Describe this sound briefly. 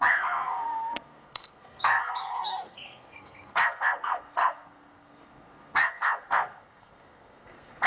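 Small dog barking in bouts: two longer, drawn-out barks, the first falling in pitch.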